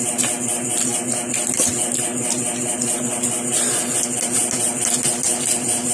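Scattered light clicks of a metal fork against a plate as a toddler is fed, most of them in a quick cluster in the second half, over a steady low hum.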